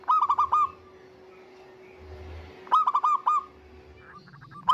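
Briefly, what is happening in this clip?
Zebra dove (perkutut) singing.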